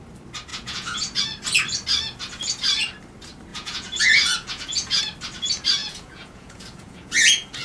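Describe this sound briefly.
Small aviary birds fluttering their wings in repeated short bursts, with a few brief chirps between the bursts.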